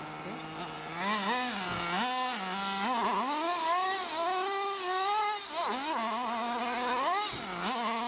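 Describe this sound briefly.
Small two-stroke nitro engine of a Reely Air Attack 1:8 RC buggy, repeatedly revving up and dropping back to idle as the buggy is driven.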